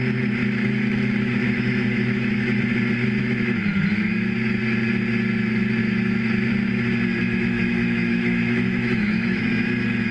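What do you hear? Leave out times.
3DR Iris quadcopter's electric motors and propellers running as a steady multi-tone drone, heard close up from the camera mounted on the craft.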